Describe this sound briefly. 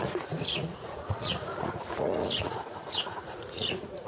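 A kitten growling in low, rough, clucking-sounding grumbles.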